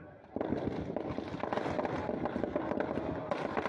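Firecrackers inside a burning Ravana effigy going off in a rapid, dense crackle that starts about half a second in and keeps on.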